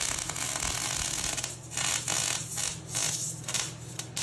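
Wire-feed welder's arc crackling steadily as steel bumper tubing is welded, then breaking into a string of about six short spurts from about one and a half seconds in as the welding is done in short stitches.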